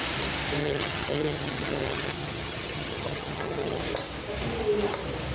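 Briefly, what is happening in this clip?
Squid pieces sizzling in a hot wok while a spatula stirs them, with a few scrapes and taps of the spatula against the metal pan.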